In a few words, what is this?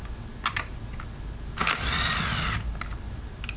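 impact wrench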